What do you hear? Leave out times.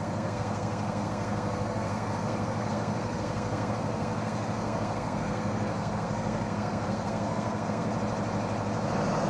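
An East Midlands Trains HST power car's Paxman VP185 diesel engine running steadily at the platform.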